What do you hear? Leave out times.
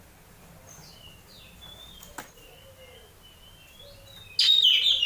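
Oriental magpie-robin (kacer) singing vigorously in loud bursts of whistled, gliding phrases mixed with sharper high notes, about seven phrases with short silent pauses between them.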